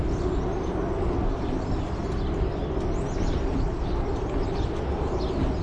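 Steady wind rumble and rolling noise on the microphone of a camera riding on a bicycle. A few faint bird chirps come in from about halfway through.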